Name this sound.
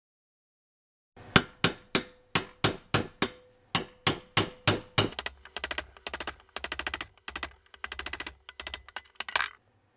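hammer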